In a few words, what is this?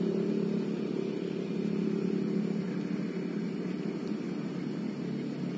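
engine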